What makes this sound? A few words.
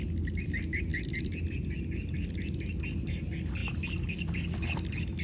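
bird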